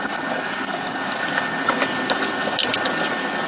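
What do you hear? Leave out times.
A few light clicks and taps from handling a framed nail-and-thread string art board.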